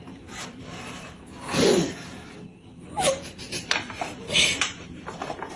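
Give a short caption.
Plastic cat-food bag crinkling and scraping as a cat drags it across a tile floor in its mouth, in irregular rustles and crackles.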